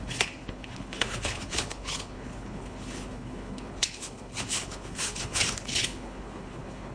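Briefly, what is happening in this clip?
Packing tape being picked at and peeled off a cardboard box: irregular scratches, clicks and rustles of tape and cardboard.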